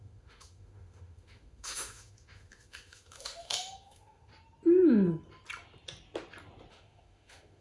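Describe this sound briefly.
Close-up eating sounds: a goat bone being gnawed and sucked.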